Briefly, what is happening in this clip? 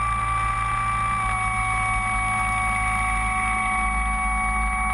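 Motor and propeller of a large radio-controlled Cessna 185 floatplane running steadily, heard from on board.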